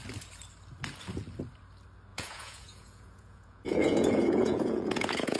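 Glass bottles smashing: three sharp crashes about a second apart, each trailing off in tinkling shards, then a louder, longer crash and clatter for the last two seconds that cuts off suddenly.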